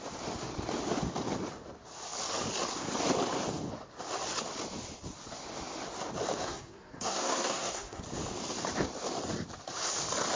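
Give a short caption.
Snowboard riding down a snowy slope: the board's edge scraping and hissing through the snow in long swells that drop away briefly between turns, with wind rushing over the microphone.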